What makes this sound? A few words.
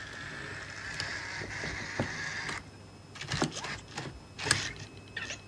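toy robot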